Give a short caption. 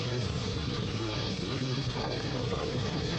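A large aluminium stockpot of beef and veal bones and meat (dark stock) at a boil, giving a steady bubbling rush with a low rumble underneath.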